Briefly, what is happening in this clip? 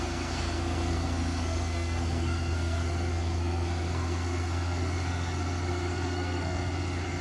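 Diesel engine of a laden Mitsubishi Fuso truck pulling steadily up a steep grade.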